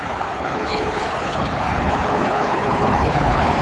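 Steady traffic noise from a busy multi-lane highway below, a continuous wash of passing vehicles that slowly grows louder, with a low rumble underneath.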